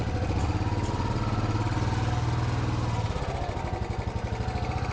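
Royal Enfield Bullet single-cylinder engine running at idle with an even, regular beat. Its deep low part eases about three seconds in.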